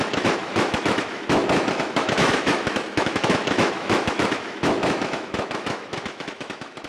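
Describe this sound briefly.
Fireworks crackling.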